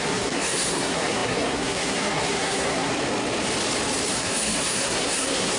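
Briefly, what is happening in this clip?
Autorack freight cars rolling past at track side: a steady, loud running noise of steel wheels on rail, with a few brief high wheel squeals.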